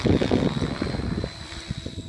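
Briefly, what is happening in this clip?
Align T-Rex 700E DFC electric RC helicopter flying aerobatics: rotor blade rush in repeated surges over a steady high whine.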